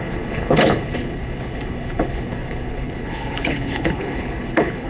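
Hand tools clattering and clicking as someone rummages through a tool bag: a loud clatter about a second in, a few lighter clicks, and a sharp knock near the end, over a steady low background hum.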